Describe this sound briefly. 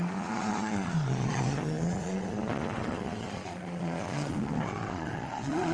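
Drift car engines revving, their pitch rising and falling again and again as the throttle is worked, with tyres screeching as the cars slide sideways through the corners.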